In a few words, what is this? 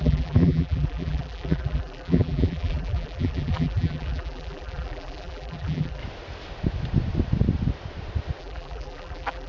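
wind noise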